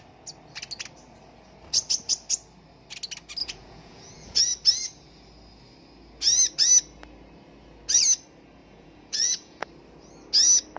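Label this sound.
sunbird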